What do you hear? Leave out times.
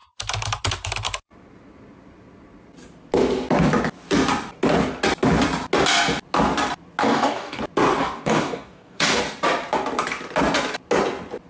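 Packaged drinks (plastic bottles, cans and paper cartons) and cardboard boxes being handled: quick runs of close knocks, taps and thuds as items are dropped into a box and stacked.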